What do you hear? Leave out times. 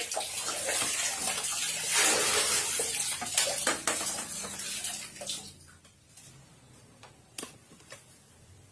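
A man urinating into a toilet bowl.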